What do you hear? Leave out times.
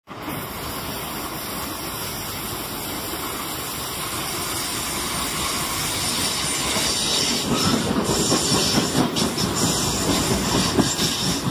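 CNR 3000-series electric multiple unit running past close by, with a steady rumble and uneven clatter of wheels over the rails.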